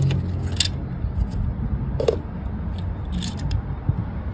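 Red plastic party cups being handled and turned over on concrete: a scatter of light clicks and scrapes as the plastic knocks together and on the ground, over a low background rumble.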